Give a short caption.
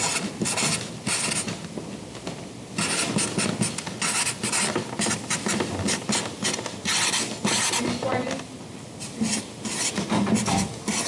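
Pencil writing on paper: quick scratchy strokes in runs with short pauses between them.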